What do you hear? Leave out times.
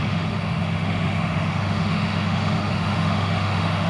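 John Deere 6620 tractor's six-cylinder diesel engine running steadily as it pulls a seed planter, growing slowly louder.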